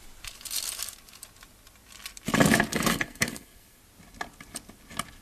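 Small plastic Plus-Plus pieces rustling and clattering as they are tipped out onto the table, in two bursts, the louder one about two and a half seconds in. A few light clicks follow as the pieces are handled.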